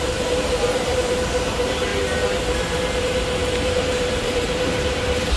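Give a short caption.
Light-rail tram passing along street track.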